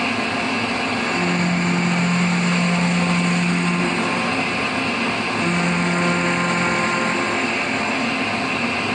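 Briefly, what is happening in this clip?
CNC milling machine's end mill cutting a pocket in cast iron: a steady, dense cutting noise.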